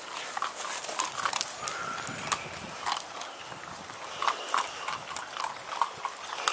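Several puppies eating dry kibble from a steel bowl: irregular crunching, with kibble clicking against the metal.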